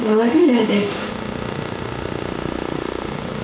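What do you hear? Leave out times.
Steady low hum of room or appliance noise.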